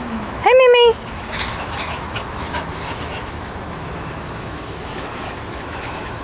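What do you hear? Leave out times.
A small dog's collar tags jingling, with light clicks against a chain-link fence, as a schipperke moves about and stands up against the fence.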